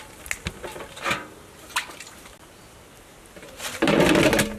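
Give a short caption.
Water sloshing and splashing in a large aluminium basin as cut bamboo shoots are washed by hand.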